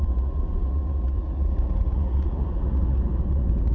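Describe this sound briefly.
Car running along a paved road, heard from inside the cabin: a steady low rumble of engine and tyre noise with a faint steady whine.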